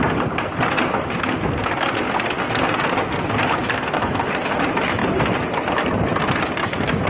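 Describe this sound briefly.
Tornado winds blowing hard and buffeting the microphone in a loud, continuous rush that eases briefly a few times before gusting again.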